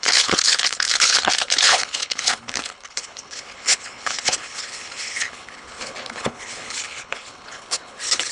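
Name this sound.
card pack wrapper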